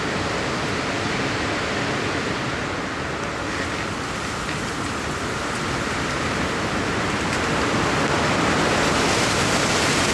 Utena, Lithuania, old willow tree in wind
I know this old willow tree from my teens. It was looking monstrous even then and now, after all years, the tree is starting to fall apart. Several gigantic branches are broken and lay on the ground. It's dangerous to stand under the willow in windy days because you don't know what branch will break and fall down. Maybe some day I will not find the willow standing, so today I have recorded it in the wind. Just placed small mics in the cracks in the bark....
16 May, 16:40